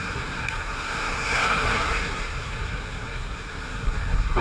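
Rough sea surf washing in around rocks, with wind rumbling on the microphone. The wash swells up for about a second, starting about one and a half seconds in.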